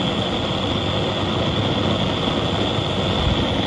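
Antique white-gas (liquid-fuel) blowtorch burner running, a steady rushing hiss of the preheated fuel burning as a gas. The burner is warmed up and nearly ready for use.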